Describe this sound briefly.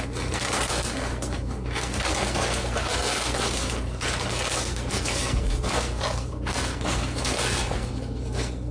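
Packaging crinkling and rustling in quick, irregular crackles as a kitchen gadget is unwrapped.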